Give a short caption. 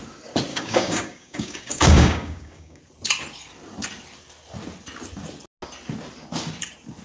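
A door being slid and shut.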